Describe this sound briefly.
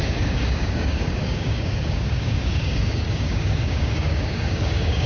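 Double-stack intermodal container train passing at trackside: steady rumble and rattle of the well cars rolling over the rails, with faint high wheel squeal in places.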